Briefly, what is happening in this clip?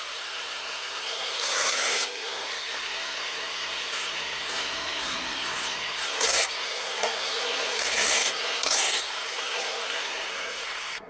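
Handheld angle grinder running with a steady whine, its disc grinding along the edge of a curved serrated steel blade in repeated scraping passes.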